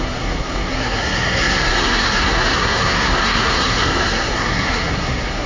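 Small shore-break waves washing up and draining back over sand, the wash swelling about half a second in and easing off a few seconds later. A gust of wind buffets the microphone near the end.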